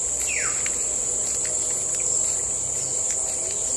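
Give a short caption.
Insects keep up a steady, high-pitched drone in tropical forest. A few short whistles slide downward, and light footsteps tread on a dirt path.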